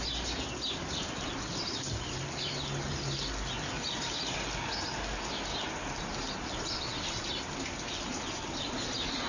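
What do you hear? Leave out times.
Steady rain with many small birds chirping over it. The rain swells louder.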